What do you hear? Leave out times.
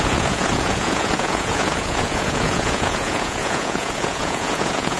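Heavy rain falling steadily on rice paddies, grass and a wet path, a dense even hiss.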